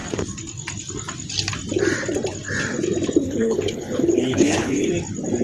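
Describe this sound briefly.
Domestic pigeons cooing repeatedly in low, rolling calls.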